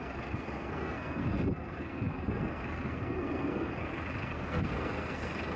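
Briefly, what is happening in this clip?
Airbus A400M's four TP400 turboprop engines running on the runway, a steady drone with a constant high whine.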